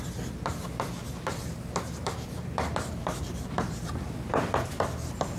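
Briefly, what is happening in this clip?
Chalk writing on a blackboard.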